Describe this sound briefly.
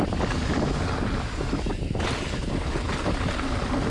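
Wind buffeting an action camera's microphone on a mountain bike descending a gravel trail, over the steady noise of tyres rolling on loose stones, with a few short clatters from the bike.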